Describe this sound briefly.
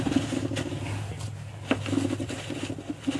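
Nitrile-gloved hand rubbing and scraping on the rear brake caliper bracket, a scratchy rustling with a few sharp clicks.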